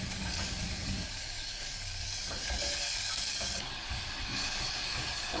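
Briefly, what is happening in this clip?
Chopped red onion sizzling in olive oil in a stainless steel pot, being lightly fried as the base of a sauce, with a few knocks of a wooden spatula against the pot as it is stirred.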